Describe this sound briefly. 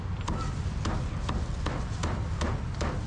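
Meat cleaver chopping a grilled duck through the bone on a thick wooden chopping block.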